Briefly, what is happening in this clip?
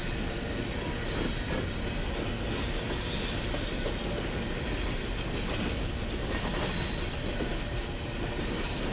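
Freight train of coal gondola cars rolling past at close range: a steady rumble of steel wheels on the rails.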